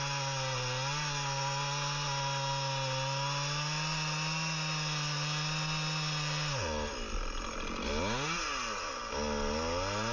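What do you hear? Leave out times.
Two-stroke Stihl chainsaw running at cutting speed, bucking an oak log. Its pitch wavers as the chain loads in the cut.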